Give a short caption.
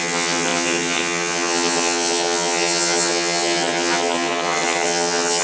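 Racing motorcycle engines revving hard as bikes accelerate past, the pitch climbing and falling as they speed up and shift.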